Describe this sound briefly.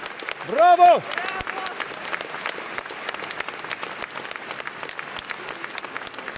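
Concert-hall audience applauding steadily after a sung aria.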